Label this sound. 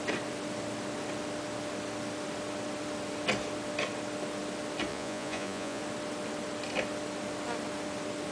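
wheelbarrow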